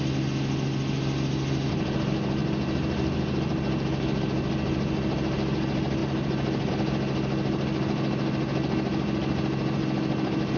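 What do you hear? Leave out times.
Robinson R44 helicopter in flight, heard from inside the cockpit: the piston engine and rotor drone steadily with a slow low throb from the rotor.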